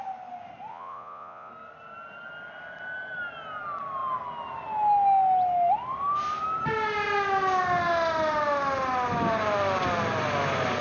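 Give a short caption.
Fire truck sirens wailing in slow rising-and-falling sweeps, one responding unit after another.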